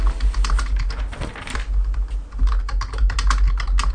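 Typing on a computer keyboard: irregular, quick key clicks, several a second, over a steady low hum.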